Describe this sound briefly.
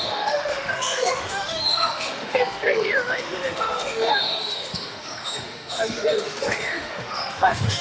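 Basketball bouncing on a hardwood court amid echoing background voices in a large gym, with short high squeaks now and then.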